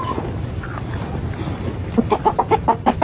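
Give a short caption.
Chicken clucking.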